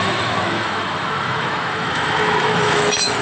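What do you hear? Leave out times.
Steady street traffic hum with a handful of sharp metal clicks and knocks as the CVT cover of a Honda BeAT scooter is fitted back on and fastened by hand tools.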